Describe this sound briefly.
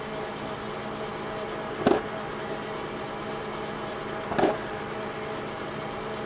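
1955 Logan 11x36 metal lathe running steadily with a primer-pocket reamer in its collet.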